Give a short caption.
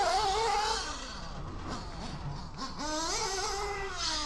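HOBBYTECH B213 three-port nitro engine in an RC buggy running laps. Its pitch rises and falls quickly and over and over as the throttle is opened and closed.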